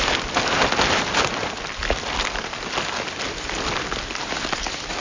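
Rain falling on foliage as it eases, mixed with the irregular crinkling of a black plastic tarp being handled.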